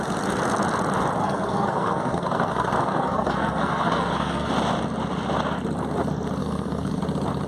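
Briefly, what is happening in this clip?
Cruiser motorcycle engines running as a group rides on the road, a steady low engine note throughout.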